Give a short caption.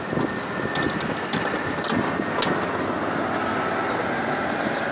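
Steady engine drone of running ground machinery.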